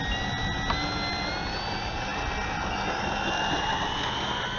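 Electric motors and propellers of radio-controlled Durafly Spitfire model planes whining on the ground run, the pitch rising over the first two or three seconds as they throttle up, then holding steady.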